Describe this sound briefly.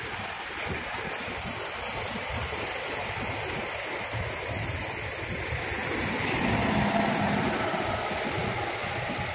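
Street traffic ambience.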